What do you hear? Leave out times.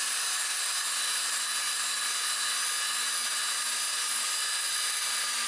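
Electric drill spinning a 3000-grit Trizact pad against a wet plastic tail light lens: a loud, steady whine over a rushing hiss.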